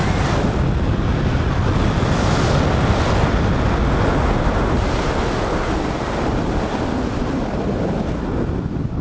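Wind rushing steadily over a skydiving camera's microphone during a parachute descent, easing slightly near the end.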